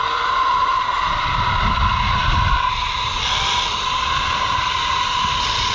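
Zip line trolley's pulleys running fast along the steel cable with a steady high whine, over wind rumbling on the microphone.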